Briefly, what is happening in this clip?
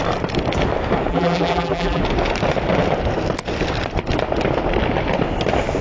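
Many fireworks and firecrackers going off at once across a town: a dense, continuous crackle of overlapping bangs.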